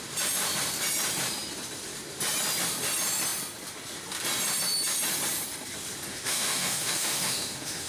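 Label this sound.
train wheels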